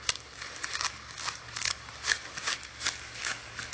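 Dry, irregular clicks and crisp rustles of a bundle of bear grass blades being handled as a rubber band is wound tight around it.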